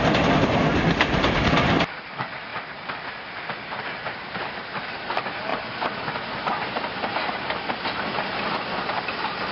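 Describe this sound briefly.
Model train running on a model railway.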